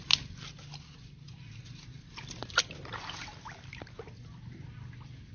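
Dry twigs and leaves crackling and snapping as a slatted bamboo fish trap is pushed into place in brush at the water's edge, with a few sharp snaps, over a steady low hum.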